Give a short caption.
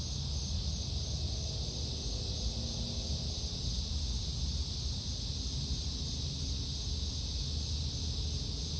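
Outdoor ambience: a steady high-pitched insect chorus over a low rumble.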